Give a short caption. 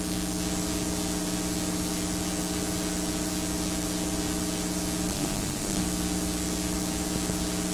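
A steady electrical buzz with hiss over it, unchanging, with no other sound standing out: a fault on the audio track of this taped TV broadcast.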